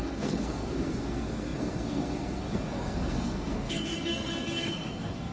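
Street traffic with a Hong Kong double-decker tram approaching along its tracks. About four seconds in, a toot sounds for about a second.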